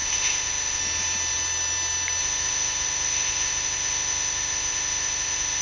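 Steady electrical hum with a thin, high-pitched whine above it: the constant background noise of the narration recording, with nothing else sounding.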